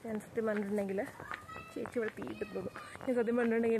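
A cat meowing a couple of times around the middle, over a woman talking.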